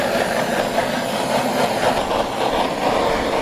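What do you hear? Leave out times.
Handheld gas torch on an LPG cartridge burning with a loud, steady rushing hiss as it singes the skin of a goat leg.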